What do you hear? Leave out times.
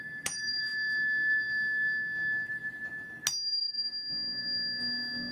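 Tuning fork from an organ-frequency set, the small-intestine fork, struck and left ringing in a high, steady, pure tone.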